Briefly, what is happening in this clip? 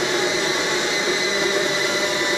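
Superkart's two-stroke racing engine at full throttle, its pitch climbing through each gear and dropping back at every shift, heard played back through a television's speaker.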